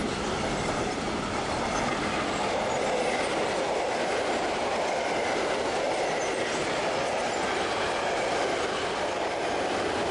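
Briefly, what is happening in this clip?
Electric locomotive with a long freight train of covered sliding-wall wagons passing close at speed.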